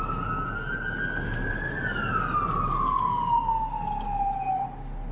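Police car siren giving one slow wail, its pitch rising for about two seconds and then falling away until it fades near the end, with the patrol car's road noise beneath.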